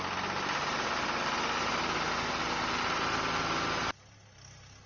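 Tractor engine running steadily. About four seconds in it cuts off abruptly and a much quieter, duller sound takes over.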